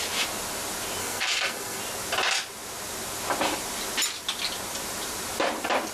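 Metal hand tools and small engine parts clinking and clattering on a steel workbench, in about half a dozen short, separate knocks spread over several seconds.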